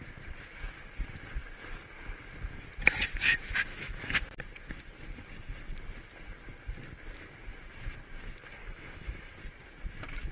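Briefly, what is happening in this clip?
Fatbike riding along a packed snow trail.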